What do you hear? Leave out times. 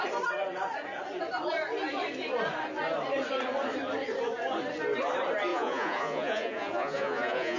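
Many overlapping voices of students talking with partners at once: steady classroom chatter in a large room.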